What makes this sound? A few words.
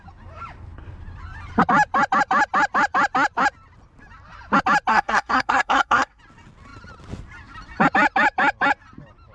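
goose call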